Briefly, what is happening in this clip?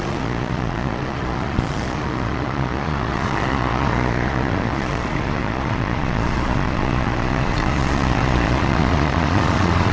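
Heavy tractor-trailer trucks running past with engine rumble and road noise.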